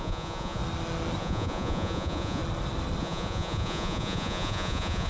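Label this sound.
drone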